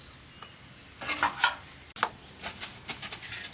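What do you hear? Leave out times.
Metal trowel scooping, scraping and spreading wet cement mortar, with irregular scrapes and clinks.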